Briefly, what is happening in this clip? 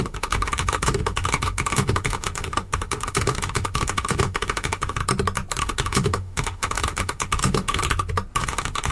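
Continuous typing on a GK64X mechanical keyboard with lubed Kailh Box Red Pro linear switches, XDA keycaps and a foam-dampened aluminium case, set on a cork mat.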